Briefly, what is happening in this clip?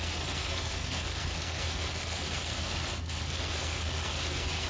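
Heavy rain beating on a car's windshield and roof, heard from inside the moving car over the steady low rumble of the car driving on a wet freeway.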